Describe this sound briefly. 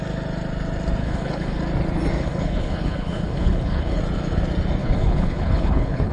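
Steady engine and road noise of a motorcycle on the move.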